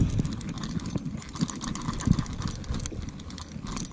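Worn, rusty 50-year-old baitcasting reel being cranked by hand, its gears giving off a fast run of rough clicks; the reel is starting to seize up.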